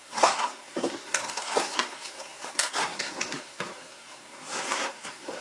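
Scattered small clicks, taps and rustles of hand tools being worked over a circuit board while desoldering with a soldering iron.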